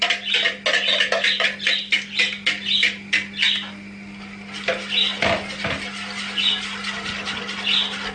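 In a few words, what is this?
whisk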